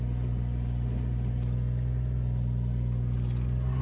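Dodge Nitro's V6 engine, heard from inside the cabin, held at steady high revs under full throttle in an attempt to spin the rear tyres. The heavy SUV's engine is working hard without breaking the tyres loose. Right at the end the pitch begins to rise as the car pulls away.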